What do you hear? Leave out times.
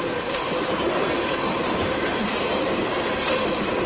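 Freight train rolling past, a steady loud noise of the cars' wheels running on the rails, with a faint steady tone held under it.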